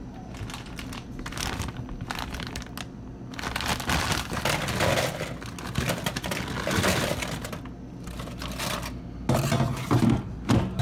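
Crinkling of a plastic bag of frozen french fries as they are tipped into a foil-lined air fryer basket, then a few sharp knocks, then a low steady hum as the Chefman air fryer is switched on with its dial.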